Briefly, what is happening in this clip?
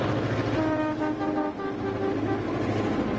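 Two B-class diesel-electric locomotives pass with a horn note and engine drone.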